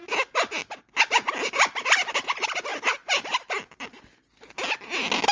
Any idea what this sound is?
Sound effects > Objects / House appliances
Squeaking and jabbering.